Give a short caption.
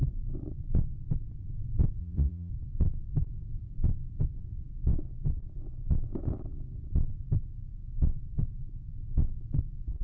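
Human heartbeat picked up through a device pressed against the chest.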